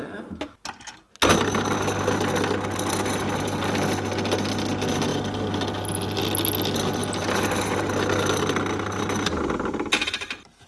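Bench drill press switched on a little under one and a half seconds in, its motor running with a steady hum while the bit drills into a wooden block; the motor switches off about nine and a half seconds in and the sound dies away. A few light clicks of handling before it starts.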